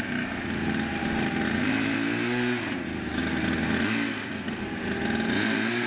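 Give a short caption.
A pocket bike's small two-stroke engine buzzing as it is ridden, the revs rising and falling again and again as the throttle is opened and eased off. Several times the engine drops briefly toward idle before picking up again.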